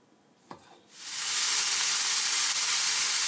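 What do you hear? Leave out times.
Two knife strokes through wiener sausage against a wooden cutting board.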